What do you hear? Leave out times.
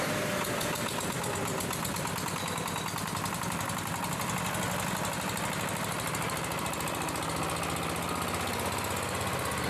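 Single-cylinder diesel engine of a farm tractor-truck chugging with a rapid, even knock as it drives past and away, over steady road-traffic noise.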